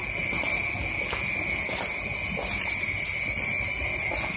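Crickets and other night insects: a steady shrill trilling, with a rapid pulsed chirp repeating several times a second. Faint scattered knocks and rustles sound over it.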